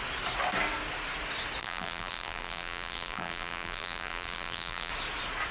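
A few light clicks and knocks as a cordless drill is fitted onto the drive shaft of a wire-stripping machine, the sharpest about half a second in, with two softer ones later. Faint bird chirps in the background.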